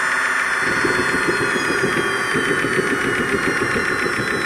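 Wren 100 model turbojet partway through its start sequence, not yet running on its own. A steady high whine from the spinning turbine runs throughout, and about a second in a rough, crackling rumble joins it and continues.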